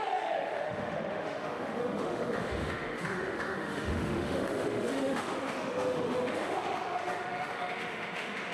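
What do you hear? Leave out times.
Table tennis balls clicking on bats and the table in quick knocks, some with a short ringing ping. Under them runs the steady chatter of a large, echoing sports hall.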